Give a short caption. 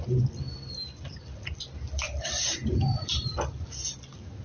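Bare fingers squishing and mixing rice with curry gravy on a plate, with wet sticky clicks, and chewing. A few short, high chirps sound in the background.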